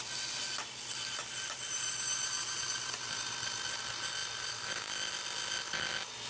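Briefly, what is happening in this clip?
A thin wooden trim strip being handled and slid against a table saw's metal top and fence: light scraping and rubbing with a few small knocks. A steady low hum runs underneath.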